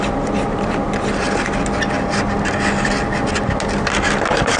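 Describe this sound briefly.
Hands fitting a small amplifier board between two coax cables: small scrapes and metallic clicks from the coax connectors and cables being handled and joined.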